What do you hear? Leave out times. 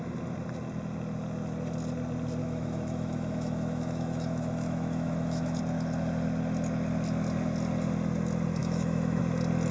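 Engine of a ride-on weed-control machine running.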